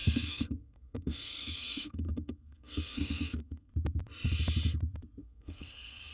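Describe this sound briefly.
Barn owl hissing calls.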